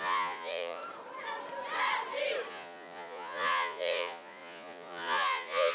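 A group of children chanting and shouting together in a repeated two-shout pattern, like a football supporters' chant, loud and lively.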